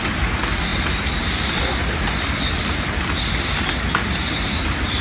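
Crickets and other night insects trilling in high, broken phrases over a steady hiss of evening rain, with a few faint ticks near the end.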